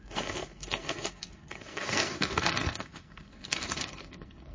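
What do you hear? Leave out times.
Clear plastic bag crinkling as cereal flakes are shaken out of it into a glass bowl, in a few bursts.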